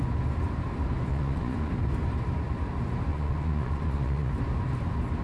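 Steady low rumble of a car travelling at highway speed: tyre and road noise with the engine underneath.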